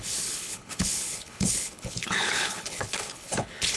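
Sheets of patterned paper rustling and sliding over a craft mat under the hands, in several short swishes, with a few light taps and clicks.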